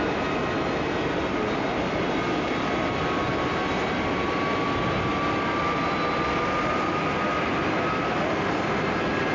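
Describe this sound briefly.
Boeing 777's twin jet engines at takeoff thrust during the takeoff roll.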